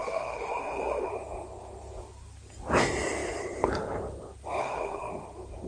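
A man sniffing a glass of beer held at his nose: three faint, drawn-out breaths through the nose, the middle one the loudest.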